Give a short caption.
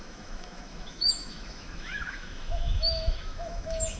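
Birds calling.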